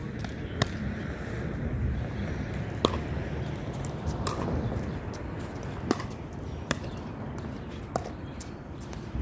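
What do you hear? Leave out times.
Pickleball rally.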